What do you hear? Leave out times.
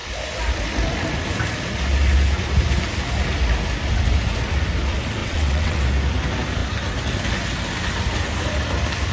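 Steady rain-like hiss of swimming-pool water pouring and splashing.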